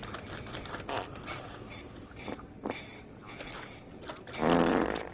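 Automatic food and drink vending machine at work: mechanical clicks and short whirring chirps as liquid pours into a cup, with a loud buzzing hum about four and a half seconds in.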